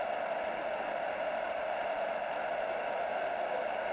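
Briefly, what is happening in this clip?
Steady hiss of an amateur radio moonbounce (EME) station's receiver, a narrow band of mid-pitched noise with faint wavering traces in it: the noise floor that a weak station's moon-reflected signal is being dug out of.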